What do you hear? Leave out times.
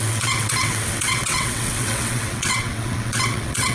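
A hedgehog squeak toy squeaked over and over in quick runs as a small dog chews it, with a few short pauses.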